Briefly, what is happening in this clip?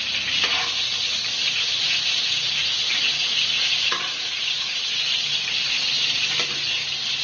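Fried potato cubes sizzling steadily in hot cooking oil, with a few light clicks of the spatula as the pieces are scooped out to drain.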